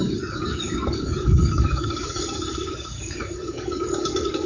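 Water sloshing around a person wading in a canal, with one louder low thump about one and a half seconds in.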